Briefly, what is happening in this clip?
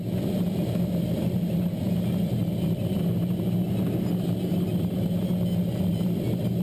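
Steady, loud drone of a tow plane's engine and propeller ahead, mixed with the rush of air over the canopy, heard from inside a Schweizer 1-34 glider's cockpit during an aerotow climb.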